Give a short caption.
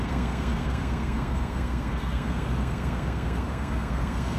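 Steady urban traffic noise: a constant low rumble of road vehicles.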